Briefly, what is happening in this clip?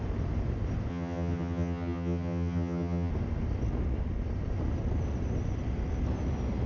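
Steady highway-speed riding noise on a 2024 Kawasaki Ninja 500: wind rushing over the rider's microphone, louder than the parallel-twin engine running underneath at a steady cruise.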